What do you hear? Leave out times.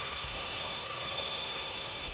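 Electric hand mixer running at a steady whine, its beaters whisking eggs and sugar in a stainless steel bowl.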